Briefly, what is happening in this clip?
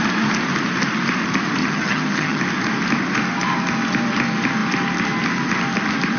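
Large audience applauding, a steady mass of hand claps.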